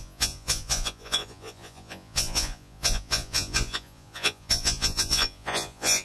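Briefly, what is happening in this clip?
Hammer blows on a steel pipe used as a drift, driving a new bearing over the shaft into a worm gearbox housing.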